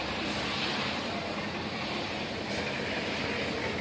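A steady engine drone with an even background hiss, unchanging in level.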